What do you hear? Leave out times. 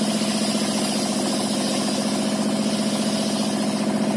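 Single-cylinder dompeng diesel engine running steadily under load, driving a table circular saw blade that rips a plank lengthwise, with a steady high hiss from the blade over the engine.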